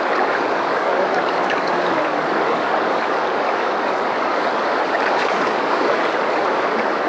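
Stream water flowing and rippling right at the microphone: a steady rush with small splashes and drips through it, cutting off suddenly near the end.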